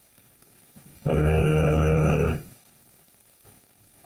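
A man's drawn-out "uhh" hesitation, held at one steady low pitch for just over a second, in faint room tone.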